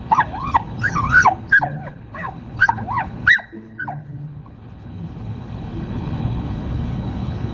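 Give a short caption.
Dog whimpering and yipping.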